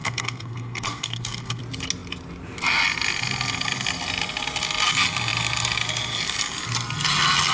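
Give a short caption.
Plastic clicks and snaps as a battery is fitted into a battery-powered toy train engine's chassis.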